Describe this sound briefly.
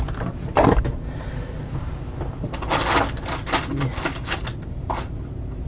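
A clear acrylic stamp block being handled and pressed onto a paper planner page: scattered light clicks and taps of plastic on paper and desk.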